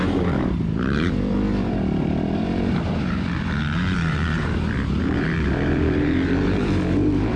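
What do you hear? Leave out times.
Motocross bike engine under hard riding, revving up and falling back over and over as the throttle opens and closes.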